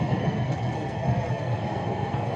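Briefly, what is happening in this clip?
Beijing Subway train running, heard from inside the carriage: a steady low rumble of wheels and traction motors with rattling.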